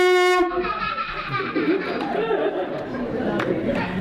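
A conch shell trumpet blown in one steady, loud blast that cuts off suddenly just under a second in, sounded as a Taíno-style call to the ancestors. Chatter from the people standing around follows.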